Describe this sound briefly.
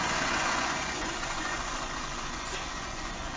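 Car engine idling steadily, heard from inside the cabin through a dashcam, while other vehicles pass close by.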